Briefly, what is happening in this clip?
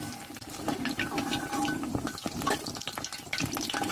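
Batter-coated capsicum bajji deep-frying in hot oil in a kadai, with a steady sizzle full of small crackling pops, cooking slowly on a low flame. A perforated metal skimmer stirs them through the oil and lifts them out.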